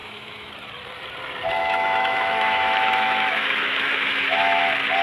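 A train's multi-tone horn sounds over a steady running rumble: one long blast about a second in, then a short toot and another long blast near the end.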